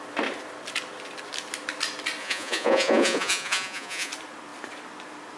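A string of sharp, irregular clicks and taps on a hard surface, more than a dozen over about four seconds, with a louder scuffling burst about two and a half seconds in.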